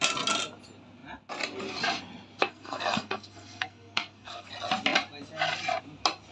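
Rotary pizza cutter's metal wheel rolling through a baked pizza in a dozen or so short, irregular strokes, with a few sharp clicks among them.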